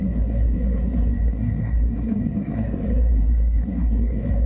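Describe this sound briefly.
Off-road vehicle driving on a sandy dirt track, engine running steadily under a constant low rumble.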